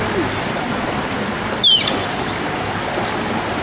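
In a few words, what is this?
tapir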